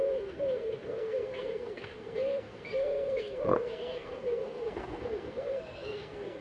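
Birds calling outside: a steady run of low, short cooing calls one after another, with higher chirps scattered over them. A single sharp click sounds about halfway through.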